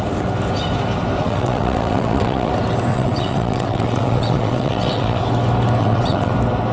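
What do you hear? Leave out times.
Harbour ambience.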